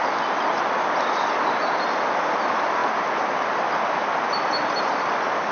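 Steady, even outdoor background noise with a few faint, high bird chirps.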